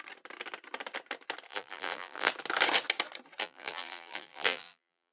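Clear plastic blister packaging crinkling and crackling in rapid, irregular clicks as an action figure is worked out of it, loudest about halfway through, then cutting off abruptly about four and a half seconds in.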